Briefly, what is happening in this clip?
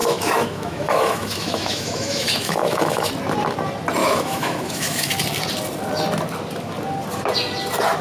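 Kitchen knife cutting onion and bell peppers on a wooden cutting board: irregular knocks of the blade striking the board.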